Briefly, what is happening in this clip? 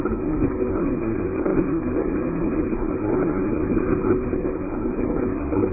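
Steady rushing of fountain water jets splashing into a shallow pool, with an even hiss throughout.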